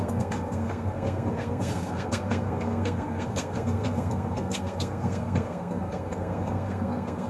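Eating by hand: irregular crackly clicks of burnt, crisp fried chicken being torn apart and chewed, over a steady low hum.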